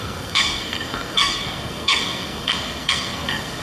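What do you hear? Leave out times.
Mallard quacking: a series of about ten loud, harsh quacks.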